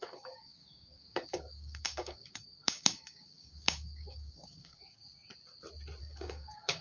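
A wood fire crackles under a cooking pot with scattered sharp snaps and clicks, over a steady high insect drone, and a chicken clucks faintly near the end.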